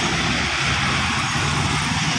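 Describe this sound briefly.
Road traffic going past close by, cars and a heavy container truck.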